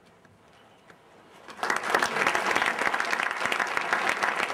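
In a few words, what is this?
applause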